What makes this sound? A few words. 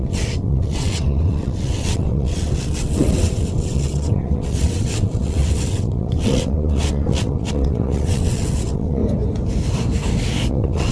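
hair brush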